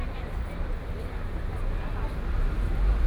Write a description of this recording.
Sitting on the roadside, outside of the coffee shop, The Bund (Wai Tan), The pedestrian, Traffic Sound, Binaural recording, Zoom H6+ Soundman OKM II